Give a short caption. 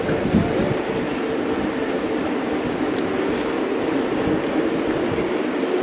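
A pack of mountain bikes rolling together on asphalt, heard from a bike-mounted camera, with indistinct voices of riders and spectators around and a few short clicks.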